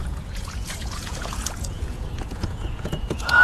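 Small knocks and handling sounds on a kayak over a low wind rumble, then near the end a loud, drawn-out groan, "ahhhhg".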